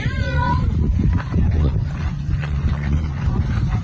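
Footsteps crunching on a gravel path with wind rumbling on the microphone, and a short wavering cry in the first second, a child's voice or a farm animal.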